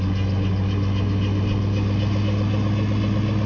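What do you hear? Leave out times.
Gyrocopter's propeller engine running as the aircraft taxis away.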